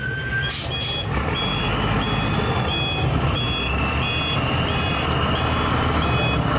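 Truck reversing alarm beeping about twice half a second in alternating pitches, starting about half a second in, over the steady low rumble of a heavy cargo truck's engine.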